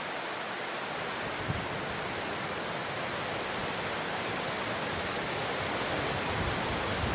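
Steady wind hiss outdoors, with low gusts buffeting the microphone in the last couple of seconds.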